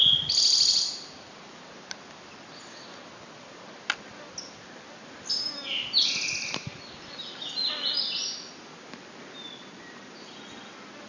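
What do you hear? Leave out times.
Small songbirds singing high, rapid trills.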